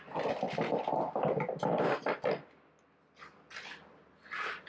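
Small hard parts clattering and clicking as they are rummaged through by hand, dense for about two and a half seconds, then a pause and a few fainter clicks of handling.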